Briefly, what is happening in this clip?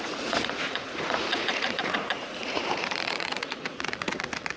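Stainless steel thermos flask and its cup-lid being handled: scattered light metallic clicks and taps.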